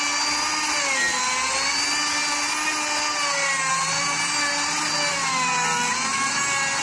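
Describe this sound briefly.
Electric plunge router running at full speed with its bit cutting into a timber beam to bore a hole. The steady high motor whine keeps dipping and recovering in pitch as the bit takes load in the wood.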